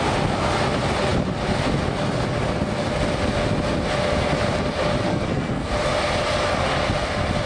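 Claas Lexion 580 TT combine harvester running as it cuts oats close by: a steady machine drone with a constant whine, mixed with wind on the microphone. It cuts off suddenly near the end, giving way to wind noise.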